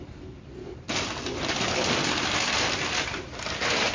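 A small child's soft cooing sounds, then from about a second in, loud crinkly rustling of tissue paper and a paper gift bag being handled.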